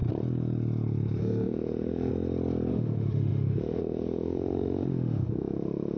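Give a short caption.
125 cc pitbike's single-cylinder four-stroke engine under way, revving up and falling back again and again as the throttle is worked, with rattling and scraping from the bike over a rough dirt path.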